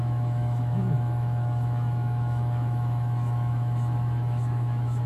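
Electric hair clippers with a guard running steadily with a low, even hum while cutting hair.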